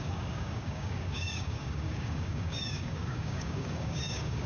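An animal's short, high call that rises and falls in pitch, repeated evenly about every one and a half seconds, four times.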